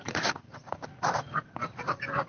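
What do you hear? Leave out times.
Laying hen's pre-laying calls.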